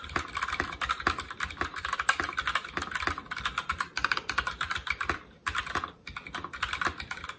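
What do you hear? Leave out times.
Fast, continuous typing on a KBD75v2 mechanical keyboard with stock Gateron Milky Black linear switches and HK Gaming PBT keycaps.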